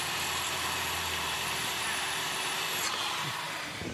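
Cordless power drill running at a steady speed, boring a hole in a motorcycle's front brake disc to seat the speedometer sensor magnet. It winds down about three seconds in.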